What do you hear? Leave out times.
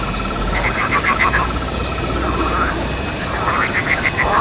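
Frogs croaking.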